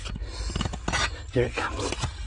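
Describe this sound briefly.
Hand fork scraping and prising through soil and roots around a buried pot, with scattered sharp scrapes and clinks as the metal tines catch on the pottery and stones.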